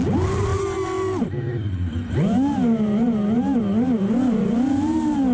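FPV quadcopter's brushless motors whining close to the onboard camera, the pitch rising and falling with each throttle change. The whine holds level, drops away briefly about one and a half seconds in, then comes back and wobbles up and down quickly.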